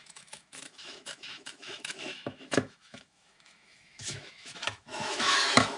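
Scissors snipping a thin strip of excess canvas fabric, a run of short snips with the loudest about two and a half seconds in. Then the canvas rubs and slides across the tabletop as it is turned over.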